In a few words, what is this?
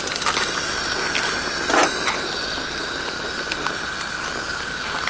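sizzling food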